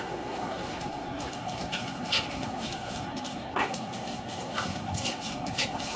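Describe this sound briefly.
Scattered knocks, clinks and clatter of dishes and household items being handled and set down during kitchen cleaning, over a steady low electrical hum.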